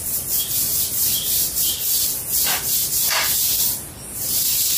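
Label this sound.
paintbrush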